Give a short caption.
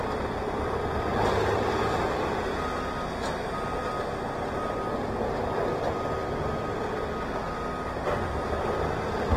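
Heavy equipment engine running steadily, with a reversing alarm beeping on and off for long stretches.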